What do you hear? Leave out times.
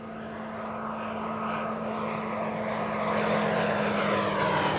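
Scale Wings SW-51 Mustang replica flying past.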